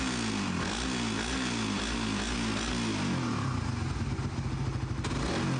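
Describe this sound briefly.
Suzuki Raider 150 Fi's single-cylinder four-stroke engine idling steadily just after starting.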